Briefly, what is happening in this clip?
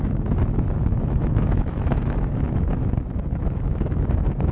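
Motorcycle engine running steadily at cruising speed, heavily overlaid by wind rushing over the microphone.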